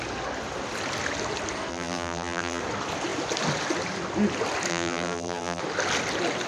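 Floodwater sloshing and running, a steady noise of moving water.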